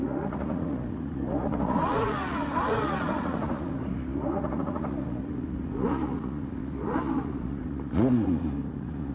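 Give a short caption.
Motorcycle engine holding a steady note at cruising speed.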